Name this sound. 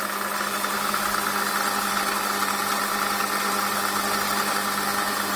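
lathe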